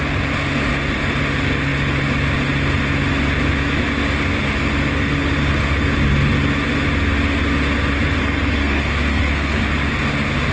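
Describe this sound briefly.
Single-engine light aircraft's piston engine and propeller running steadily in level flight, a constant low drone. A strong rush of wind over the microphone, which is mounted outside on the wing strut, runs under it.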